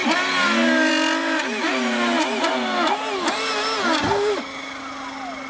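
Electric ducted fans of a radio-controlled hovercraft. The lift fan gives a steady whine while the two rear thrust fans rise and fall in pitch, crossing each other as the craft is steered. About four seconds in, the thrust fans throttle back and spin down, leaving only the lift fan's steady tone.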